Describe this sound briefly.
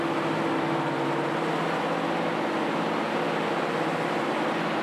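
Napier Deltic two-stroke opposed-piston engine of a Class 55 Deltic diesel locomotive running under power, working on one of its two engines and heard from just behind the locomotive.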